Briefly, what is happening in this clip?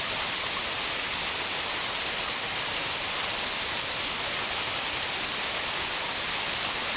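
Waterfall, water pouring down a steep rock face: a steady, even hiss.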